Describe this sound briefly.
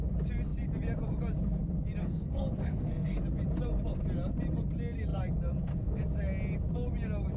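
Loud, steady driving rumble inside the GFG Style Kangaroo electric SUV, tyre and wind noise with no engine note. Voices talk faintly under it.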